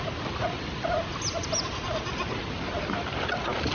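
Goat bleating: a string of short, faint calls about half a second apart.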